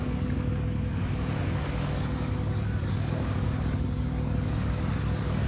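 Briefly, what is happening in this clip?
A steady low engine hum with a faint constant tone over it, unchanging throughout.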